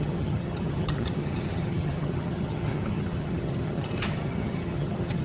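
Steady low background rumble with a faint steady hum, and a few light clicks as a small bulb and a plastic-and-chrome cab-light housing are handled, the clearest about four seconds in.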